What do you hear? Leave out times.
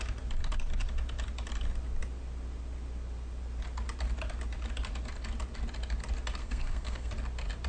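Computer keyboard typing, faint: two runs of quick keystrokes with a short pause between them, over a low steady hum.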